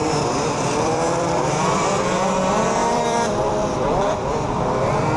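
A pack of modified mopeds riding together, their small engines revving and running at many different pitches at once, each rising and falling with the throttle.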